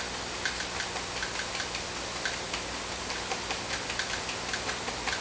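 Oil-paint-loaded brush tapping and stroking lightly on a stretched canvas, giving faint, irregular light ticks a few times a second as highlights are dabbed onto a pine tree.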